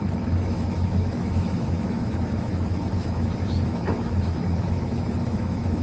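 Steady low hum and hiss of room background noise, with one faint tick about three and a half seconds in.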